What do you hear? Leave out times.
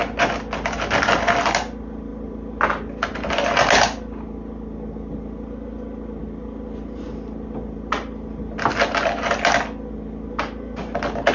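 Small metal hardware rattling and clinking in a plastic parts bin as it is rummaged through by hand, in irregular bursts with pauses between.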